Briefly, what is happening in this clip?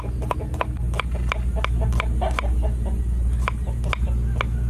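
Knife slicing garlic cloves on a wooden chopping board.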